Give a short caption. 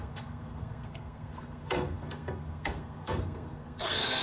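A handful of light clicks and knocks.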